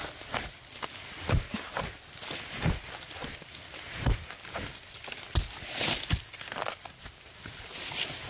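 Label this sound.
strikes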